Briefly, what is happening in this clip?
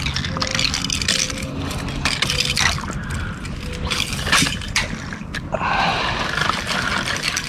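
Water lapping and trickling against a kayak's hull, with scattered small clicks and a faint steady low hum.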